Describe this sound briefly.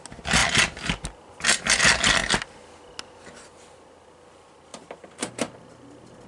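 Plastic clattering and scraping as the Hunter 32500 humidifier is handled on a wooden workbench.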